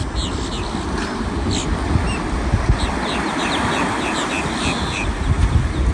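Gulls calling in a run of short, high calls, over wind buffeting the microphone and small surf washing onto the beach, which swells around the middle.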